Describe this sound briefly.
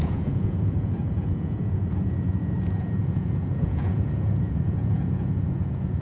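Cummins ISL9 diesel engine of a 2010 NABI 40-SFW transit bus running under way, heard inside the cabin from the rear seats as a steady low drone.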